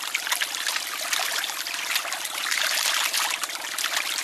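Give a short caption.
A crowd of fish thrashing in shallow water, a continuous busy patter of small splashes and slaps at the surface.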